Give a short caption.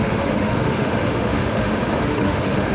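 Rheem outdoor condenser unit running steadily.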